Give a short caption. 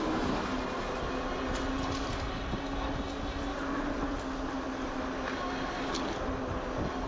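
Sondors Fold X electric bike's hub motor whining steadily under power.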